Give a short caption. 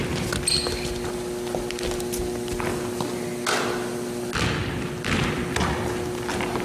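Basketballs bouncing on a hardwood gym floor.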